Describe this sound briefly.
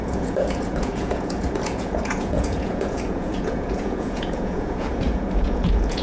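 A dog eating homemade raw food: wet licking, smacking and chewing with irregular small clicks and a few soft thumps.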